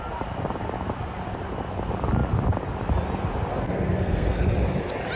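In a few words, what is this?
wind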